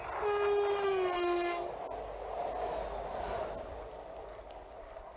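Renfe Class 447 electric commuter train sounding one loud horn blast, held for about a second and a half with its pitch dropping slightly. The rush and rumble of the train going by follows and fades toward the end.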